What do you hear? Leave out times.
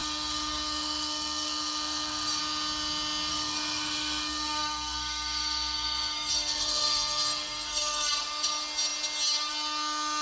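Hot stapler plastic repair gun humming steadily as it heats staples pressed into the plastic grille frame.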